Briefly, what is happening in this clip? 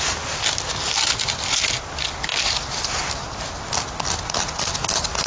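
Sharp stone flake scraping across birch bark in quick repeated strokes, rasping the bark into fine tinder powder.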